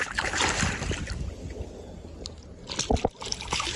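A released bowfin splashing and thrashing at the surface of pond water as it swims away. About three seconds in come two quick low thumps close together, the loudest sounds here.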